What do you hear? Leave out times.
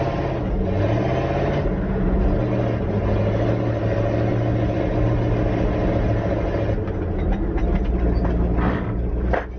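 Engine of a 1974 Chevrolet C60 truck, heard from inside the cab while driving.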